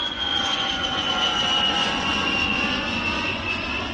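Jet airliner flying past: a steady roar with a high engine whine that slowly falls in pitch.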